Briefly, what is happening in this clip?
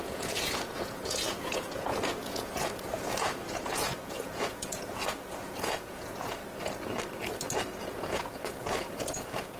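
Close-miked chewing of crispy boneless fried chicken.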